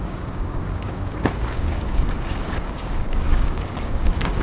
berlin: friedelstraße - the city, the country & me: motorbike cover
motorbike cover flapping in the wind
the city, the country & me: february 1, 2013
1 February 2013, 02:54